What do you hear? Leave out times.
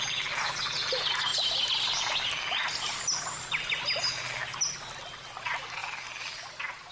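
Frogs croaking in a dense chorus of rapid, rattling calls that overlap and keep going.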